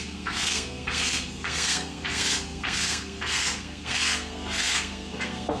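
Rhythmic rubbing strokes, about two a second, then a single sharp knock of wood on wood near the end.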